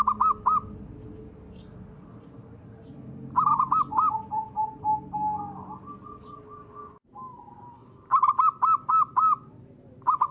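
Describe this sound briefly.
Zebra dove (perkutut) cooing.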